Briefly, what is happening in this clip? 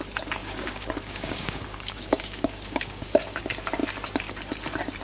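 English Springer Spaniel mother licking and nuzzling a newborn puppy: faint, irregular wet licking clicks and smacks, the dam cleaning the pup after birth.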